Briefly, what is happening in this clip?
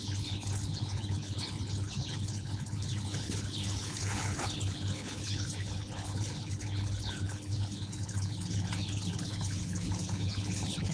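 Steady rushing of running water under a low steady hum, with small birds chirping.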